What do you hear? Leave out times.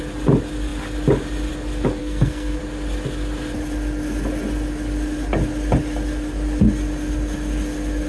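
Steady electric motor hum from a soba dough-making machine, broken by scattered sharp wooden knocks and clunks as the dough and wooden tools are handled.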